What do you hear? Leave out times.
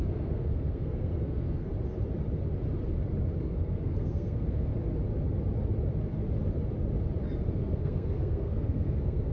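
Steady road noise of a car travelling at highway speed: a low, even rumble of tyres and engine that holds constant throughout.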